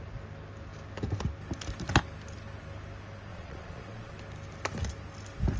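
Handling noise from boxed Zippo lighters being moved about: a few light clicks and knocks in small clusters, the sharpest about two seconds in, over a steady low hum.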